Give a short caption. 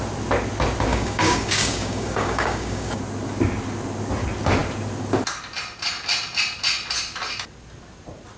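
Irregular metal clinks and knocks as a roof-rack wind deflector and its mounting hardware are handled and fitted onto the rack, over a low background hum.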